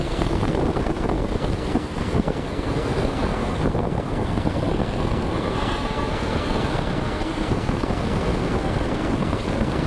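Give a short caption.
BMW S1000RR inline-four engine running steadily at high road speed, under a heavy, even rush of wind noise on the microphone.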